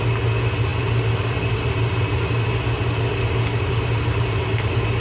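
Steady low mechanical hum with a faint high whine above it, unchanging throughout, and a small click about five seconds in.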